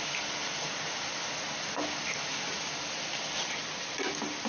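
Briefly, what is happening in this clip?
Breaded pizza rolls deep-frying in hot oil: a steady high sizzle with scattered sharp pops and crackles.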